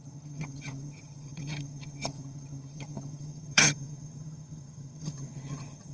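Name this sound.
knocks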